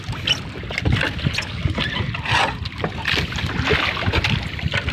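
A fishing net being hauled aboard a wooden outrigger boat: scattered rustles, knocks and splashes over a steady low rumble of wind and sea.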